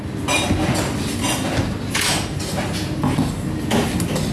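Metal chopsticks and a spoon clinking against a stainless-steel noodle bowl: a handful of short, sharp clinks, the loudest about three seconds in.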